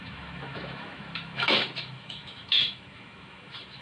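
Two sharp knocks about a second apart as a goped's expansion-chamber exhaust pipe is handled and taken off the two-stroke engine, over a low steady hum.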